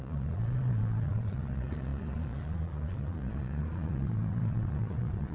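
A steady low machine hum, like a motor or engine running continuously.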